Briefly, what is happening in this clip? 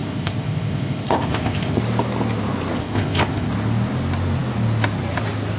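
Small clicks and light scrapes of a black plastic radio knob and torn bits of paper being handled on a wooden workbench.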